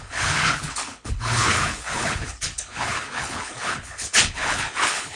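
Rubbing and scraping noises in a series of swishing strokes, with a single sharp knock about four and a half seconds in.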